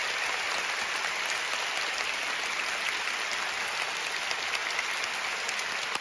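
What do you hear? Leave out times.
A large audience applauding steadily.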